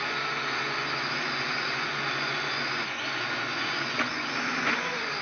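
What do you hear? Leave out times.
Quadcopter drone's electric motors and propellers running with a steady whir and whine, as picked up by the drone's own onboard camera, the pitch wavering slightly as it flies.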